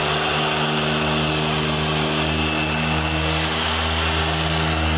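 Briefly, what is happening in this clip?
Harbor Freight dual-action polisher running steadily at about speed 4.5, its 4-inch foam pad polishing a yellowed plastic headlight lens under medium pressure.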